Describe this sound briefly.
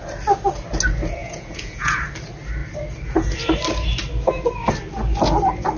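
Hens clucking faintly in a series of short calls, with soft crunching clicks from rabbits chewing spinach leaves.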